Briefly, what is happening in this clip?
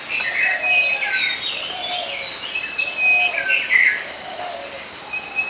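Garden bird calls: many short chirps and whistled notes from several birds.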